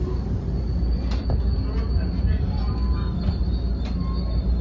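NJ Transit Comet rail coach rolling on the rails with a steady low rumble; about a second in its wheels start squealing in a thin, steady high tone that runs on. A few sharp clunks sound through it.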